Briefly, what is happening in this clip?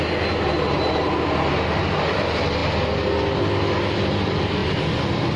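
Road traffic: motor scooters and a lorry passing, their engines making a steady low hum over a continuous roar of traffic.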